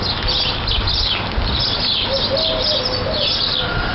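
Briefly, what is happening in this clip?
Many small birds chirping continuously, with a few clear whistled calls now and then.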